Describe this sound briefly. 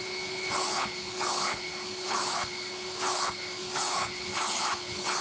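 VAX POWA 4000 washing vacuum cleaner running and sucking flour out of a carpet. Under a steady motor hum.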